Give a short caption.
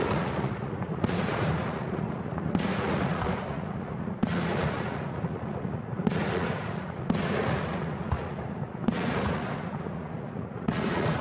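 Aerial firework shells bursting in the sky.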